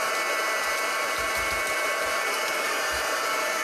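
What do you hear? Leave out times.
Craft embossing heat gun switched on and running steadily, a blower hiss with a high motor whine, as it warms up before heat-setting embossing powder.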